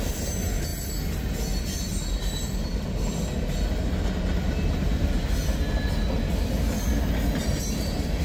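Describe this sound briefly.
Mixed freight train cars rolling past: a steady, loud rumble of steel wheels on rail.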